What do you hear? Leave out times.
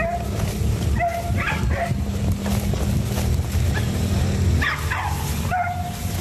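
A hunting pack of beagles and village dogs yelping and baying in many short, high calls, coming in quick runs with brief pauses: the cry of dogs on the trail of a mongoose. A low rumble of wind or handling on the microphone runs under the first two-thirds.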